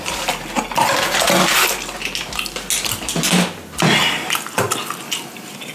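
Close-miked eating sounds at a table of snow crab legs and rice: mouth noises with scattered clicks and clatters of food and crab shell handled against a plate, the loudest a few sharp clatters about a half, three and three and a half seconds in. About three and a half seconds in comes the sound of a cardboard box being picked up.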